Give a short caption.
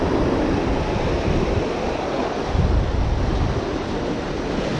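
Sea surf washing over shore rocks, a steady rushing that swells and eases, with wind buffeting the microphone.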